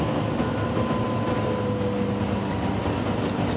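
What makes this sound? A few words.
vehicle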